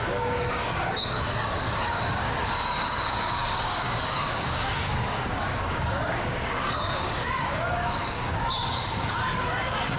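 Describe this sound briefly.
Basketball game in a large hall: a ball bouncing on the hardwood court and many voices of players and spectators talking, with repeated brief high-pitched tones throughout.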